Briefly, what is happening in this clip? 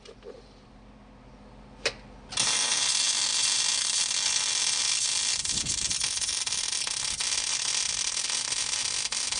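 Arc welding on the broken steel seat bracket of a John Deere 7410 tractor: a loud, steady hiss of the welding arc in two runs.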